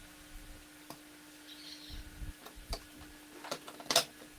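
Light knocks and clicks of a wooden board being handled and set down onto an aluminium extrusion with bolts standing up from it. The two loudest knocks come near the end, with a low thud a little before the middle, over a faint steady hum.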